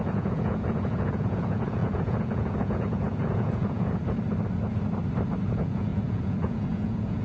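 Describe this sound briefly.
Steady, loud rumble inside the cabin of a Boeing 737-800 rolling along the runway after touchdown: its CFM56 engines and the wheels on the runway.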